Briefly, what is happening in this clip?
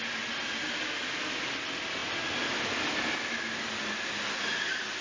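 Rubber-tyred MP 05 driverless metro train of Paris Métro Line 1 running into the station and braking to a stop.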